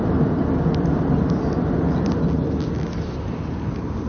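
Jet airliner's steady rumble, with a few faint clicks, easing a little about two and a half seconds in.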